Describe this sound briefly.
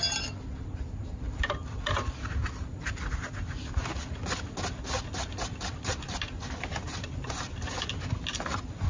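Socket wrench on a long steel extension working the bolts of a Suzuki Address V125G scooter's transmission case, making runs of quick small metal clicks and clinks.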